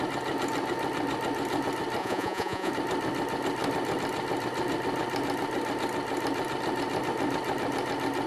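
Domestic sewing machine running steadily at medium speed, its needle and hopping darning foot stitching through hooped fabric in free-motion embroidery.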